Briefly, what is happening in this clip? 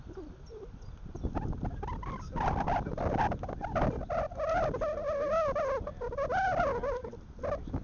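Low rumbling noise with indistinct voices.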